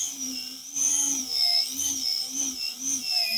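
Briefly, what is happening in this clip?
Slot car's small electric motor spinning the rear wheels at speed, a high whine that wavers in pitch as the Paul Gage urethane tires drag against sandpaper held under them to true them.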